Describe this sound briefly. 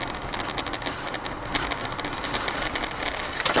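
Road and engine noise heard from inside a moving car.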